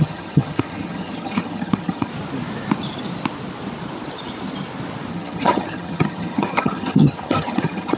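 Tennis balls struck by rackets and bouncing during a doubles rally: sharp pops, a few faint ones at first, then a quick run of louder hits from about five and a half seconds in.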